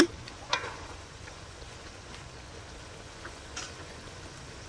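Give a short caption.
Hoisin sauce sizzling in a hot wok.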